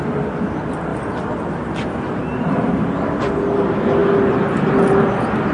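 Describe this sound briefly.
Steady outdoor rumble of wind.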